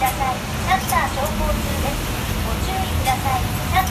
"シャッター昇降中です ご注意ください"
"Please note that the shutter is moving up and down."
A building in Japan closes its shutters, and a pre-recorded female voice alerts anyone nearby to take notice.